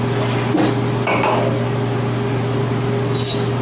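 Glass and ceramic clinks as a wine glass is put down and a ceramic spit cup is handled: one clink, then two quick ones. Near the end comes a short hissing spit of wine into the cup, part of a tasting.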